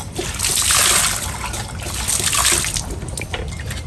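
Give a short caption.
Water poured and splashing in a glazed basin as hands wash red chilies and limes in it.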